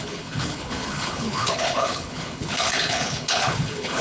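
Murmur of students talking and moving about a lecture hall, with two sharp knocks near the end.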